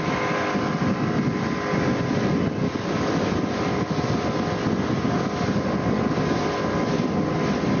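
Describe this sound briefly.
A boat's engine running steadily under wind buffeting the microphone.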